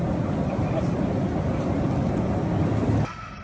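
Steady low rumble of a moving passenger vehicle heard from inside the cabin. It cuts off abruptly near the end, giving way to quieter, more open hall sound.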